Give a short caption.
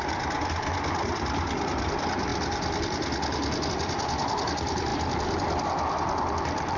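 Ridable miniature train running on track: a steady, rapid metallic clatter of small wheels rolling on the rails, heard close up.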